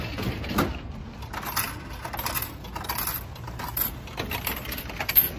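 Coins clinking as they are taken from a coin purse and fed into a drink vending machine: a string of small metallic clicks and rattles, the sharpest one near the end.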